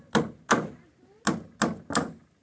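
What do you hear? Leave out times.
Hammer blows on wooden roof planks.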